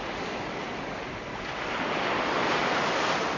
At the beach, Sound of the waves, Birds sound, traffic sound, Not far from temples
Zoom H2n MS+XY